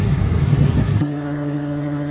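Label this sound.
record player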